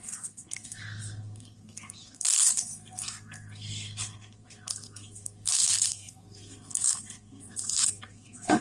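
Crisp puffed-rice cakes spread with peanut butter and jelly being bitten and chewed close to the microphone. There are loud crunches about two and five and a half seconds in, then several more toward the end.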